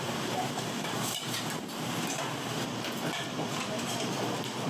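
Kitchen clatter: several sharp knocks at irregular intervals over a steady background din.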